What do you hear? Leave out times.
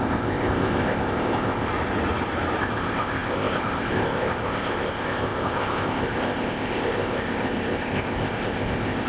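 Freight train approaching through a station.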